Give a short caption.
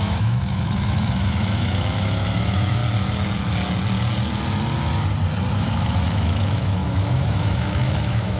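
Several demolition-derby pickup trucks' engines running and revving together, their pitches rising and falling over one another as the trucks drive and collide in the dirt arena.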